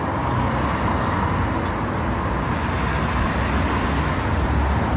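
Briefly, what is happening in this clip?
Street traffic ambience: a steady hum of road traffic.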